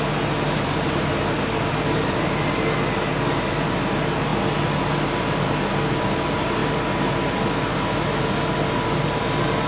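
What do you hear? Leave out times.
Steady, unchanging mechanical hum with a low drone and a faint held tone above it.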